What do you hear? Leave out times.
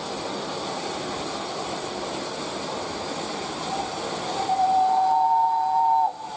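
BR Standard Class 5 steam locomotive 73082 approaching with a train, with a steady hiss of steam that slowly grows louder.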